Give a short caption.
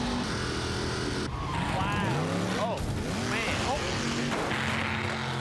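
Mega truck engines revving hard in a race, their pitch rising and falling again and again through the throttle, with voices mixed in.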